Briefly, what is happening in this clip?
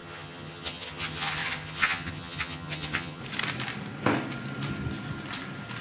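Dried maize being shelled by hand: cobs twisted and rubbed so the kernels break off and drop into a plastic tub, making a run of irregular crackles and clicks.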